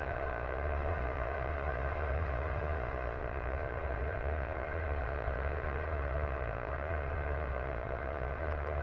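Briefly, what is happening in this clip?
Claas Lexion combine harvesters threshing rye: a steady drone of engines and threshing gear with a deep hum underneath.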